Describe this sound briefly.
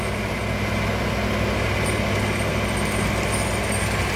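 Valtra S352 tractor's six-cylinder diesel running steadily at high revs under heavy load, powering a Valentini Demonio 2000 forestry rotary tiller that churns through soil, stalks and roots.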